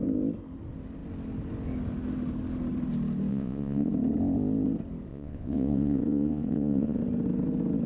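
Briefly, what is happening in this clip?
Dirt bike engine under way on a rough trail, revving up and easing off with the throttle, briefly backing off several times, with the bike rattling over the ground.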